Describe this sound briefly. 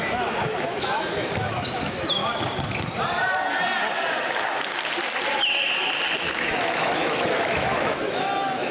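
Indoor ultimate frisbee play on a wooden sports-hall floor: players' shoes squeaking and thudding on the boards, with players calling out and spectators talking throughout.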